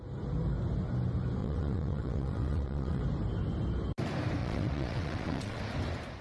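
Muddy floodwater rushing through a street, a steady rushing noise with no distinct events. About three and a half seconds in it cuts abruptly to a hissier, brighter stretch of water and rain noise from another recording.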